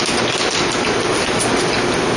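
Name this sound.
eating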